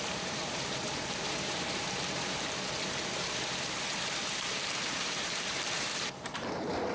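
Subway train running through a tunnel, a steady rumbling rush of wheels and motors. About six seconds in, a sharp click and a short rush of noise, after which the rumble drops away.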